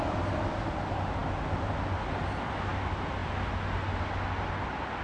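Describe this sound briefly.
Steady highway traffic noise, an even rushing sound with a low hum underneath.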